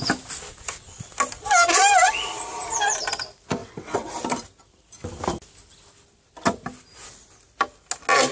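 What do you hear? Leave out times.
A steel cat's-paw nail puller being worked into a wooden beam to pull nails: sharp metal-on-wood knocks at irregular intervals.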